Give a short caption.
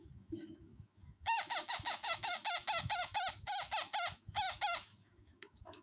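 Parrot chick begging to be fed.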